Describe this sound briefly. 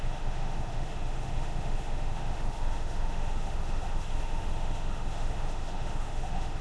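A vehicle engine idling steadily: a constant low hum with a faint, even tone above it.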